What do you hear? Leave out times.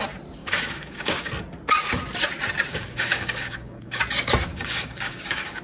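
Wooden chopsticks whisking thick batter in a glass bowl, with quick irregular clicks of the sticks against the glass.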